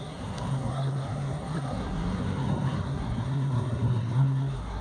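Low, steady engine-like hum with an unchanging pitch. It swells about a second in and eases off slightly near the end.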